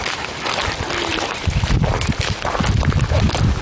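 Footsteps crunching on a gravel driveway, a steady run of small clicks, with two stretches of low rumble on the microphone around the middle.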